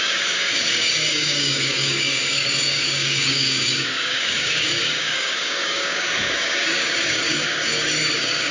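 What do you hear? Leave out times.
Angle grinder running continuously, a steady high whine over grinding noise.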